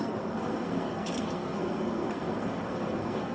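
A few faint, light clicks and clinks of small electrical parts and tools being handled and set down on a paper sheet.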